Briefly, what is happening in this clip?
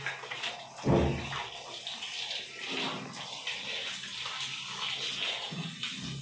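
Water running steadily from a hand-held shower hose, spraying onto a wet dog's coat and a tiled floor.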